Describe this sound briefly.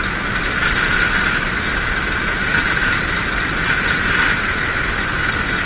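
Scania G490 concrete mixer truck running under radio remote control, with a steady mechanical whine that swells and eases slightly.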